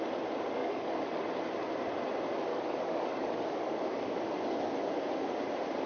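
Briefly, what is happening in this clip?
Pair of British Rail Class 50 diesel locomotives with English Electric V16 engines, running light engine and approaching.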